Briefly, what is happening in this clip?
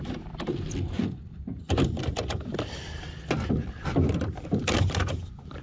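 Clicks and knocks of folding boat seats and gear being handled in an aluminium fishing boat.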